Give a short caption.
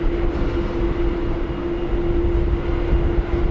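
Steady jet-turbine drone from aircraft on an airport apron: a constant hum with one strong low steady tone and a faint high whine over an even rumble, with no change in pitch.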